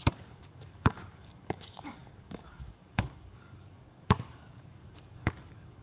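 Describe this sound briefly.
Basketball dribbled on a concrete court, each bounce a sharp slap.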